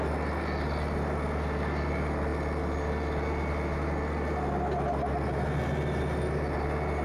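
Compact tractor engine running steadily under load, powering a PTO-driven Woodland Mills stump grinder whose cutter wheel chews into a pine stump and throws off wood chips with a continuous grinding noise.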